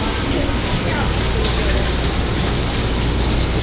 Lanzhou Market, Datong Dist., Taipei City - Walking in the market
Walking in the market, Traffic sound